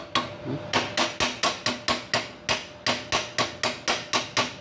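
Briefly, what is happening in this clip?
Chipping hammer striking slag off a fresh stick-electrode weld bead on steel plate.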